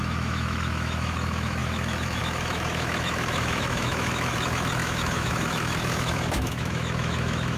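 Cummins 24-valve H.O. 5.9-litre inline-six turbo diesel idling steadily, with a belt squeal from a worn serpentine belt tensioner that still needs replacing. A single sharp click about six and a half seconds in.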